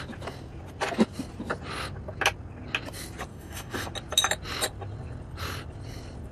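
Light, scattered clinks and scrapes of a metal tube-type spark plug wrench knocking against the plastic case and spark plug well of an inverter generator as it is worked down into the top access hatch.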